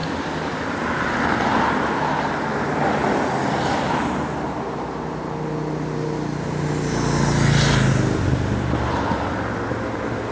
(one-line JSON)
{"title": "london, traffic at river thames", "description": "recorded july 18, 2008.", "latitude": "51.48", "longitude": "-0.15", "altitude": "9", "timezone": "GMT+1"}